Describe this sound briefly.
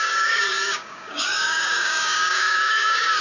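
Domestic pig squealing loudly in a series of long squeals with short breaks while it is being handled.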